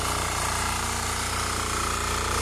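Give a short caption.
KisanKraft 350D mini power tiller running steadily under load with a fast, even beat as its rotary tines churn soil.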